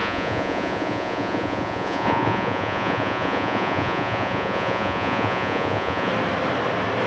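Monarch 20-CM heavy-pattern engine lathe running with its spindle turning: a steady mechanical whir from the geared headstock and main drive, with a light knock about two seconds in.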